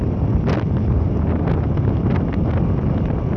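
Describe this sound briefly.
Heavy wind buffeting the microphone of a phone carried on a moving motorbike, over the low drone of the engine and road.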